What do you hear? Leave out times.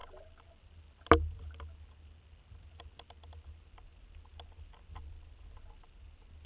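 Pike striking dead-bait fish at the water surface, heard from underwater.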